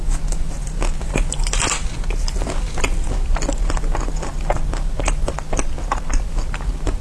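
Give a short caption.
Close-miked ASMR biting and chewing of frozen ice cream bars on sticks: a run of crunchy, crackling bites and chews.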